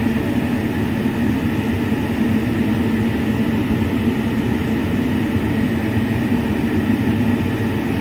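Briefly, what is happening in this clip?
A vehicle engine idling: a steady low rumble with faint steady tones, unbroken throughout.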